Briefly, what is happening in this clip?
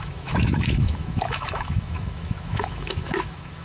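Insects chirping in a steady, evenly pulsing trill, with low sloshing and splashing of muddy water as someone wades and grabs fish by hand.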